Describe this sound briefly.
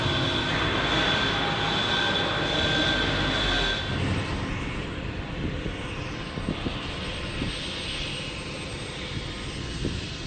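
UH-60 Black Hawk helicopters' turbine engines running.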